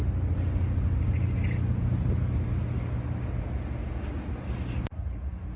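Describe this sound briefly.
Steady low engine rumble of a vehicle in motion.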